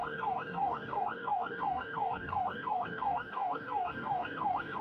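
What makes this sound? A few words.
ambulance siren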